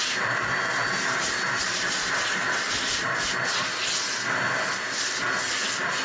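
Compressed air blowing a long, continuous hiss, clearing sawdust out of the stitching holes and fretwork of scroll-sawn leather pieces. The hiss tapers off near the end.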